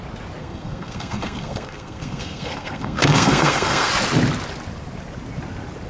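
A hooked shark thrashing at the surface beside the boat makes one loud splash about halfway through, lasting about a second, over a steady wash of wind and water.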